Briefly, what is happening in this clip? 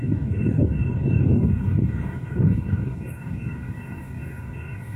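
Union Pacific freight train with diesel locomotives approaching and passing.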